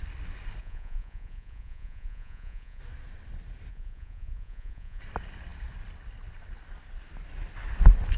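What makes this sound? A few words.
ocean waves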